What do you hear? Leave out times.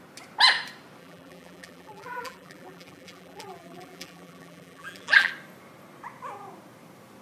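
Yorkshire Terrier puppy barking.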